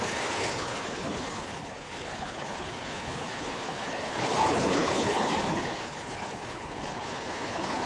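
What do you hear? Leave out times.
Small surf breaking and washing up on a sandy beach.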